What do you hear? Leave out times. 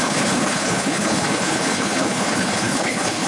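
1998 Chevrolet C1500's 5.0-litre (305) V8 running steadily at idle, warming up on its first run after an intake manifold gasket replacement.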